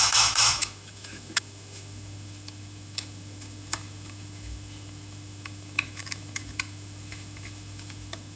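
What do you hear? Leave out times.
Screws being driven into a speaker enclosure panel with a hand screwdriver.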